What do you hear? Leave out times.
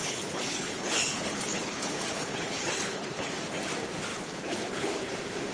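Freight train rolling past with wheels clicking over the rail joints and cars rattling.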